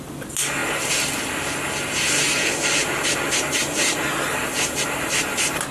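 A lighter clicked alight about half a second in, then its flame hissing steadily for about five seconds as it melts the frayed end of a paracord strand.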